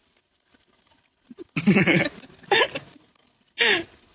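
A man's voice making a few short non-speech vocal sounds: four brief bursts after about a second and a half of near silence.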